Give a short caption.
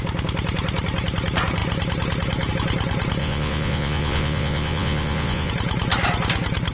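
Miniature belt-driven flour mill running steadily, its small motor turning a line shaft and belts with an even mechanical hum.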